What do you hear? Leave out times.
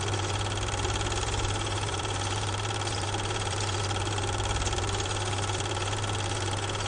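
Steady machine hum with hiss and a few fixed whining tones, unchanging through the picture's cuts. It is not the trains on screen, because the film is silent.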